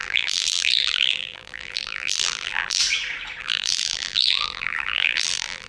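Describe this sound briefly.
Budgerigars chattering: a fast, continuous run of chirps, warbles and squawks.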